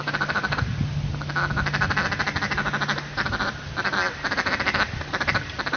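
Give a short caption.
Ducks calling in short, rapid series over and over.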